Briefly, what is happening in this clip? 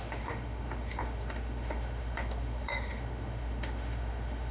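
Chopped onion tipped from a bowl into a nonstick frying pan: scattered light clicks and taps as pieces drop in and the bowl's edge touches the pan.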